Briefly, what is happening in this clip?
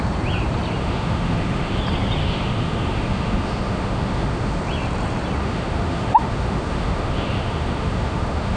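Wild turkey calling in the woods.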